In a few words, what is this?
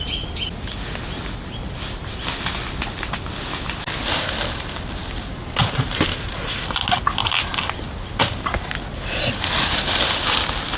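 footsteps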